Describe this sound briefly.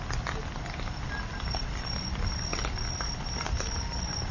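Goldfish fireworks (water fireworks) burning on the river's surface, giving off irregular sharp crackles and pops over a low steady rumble.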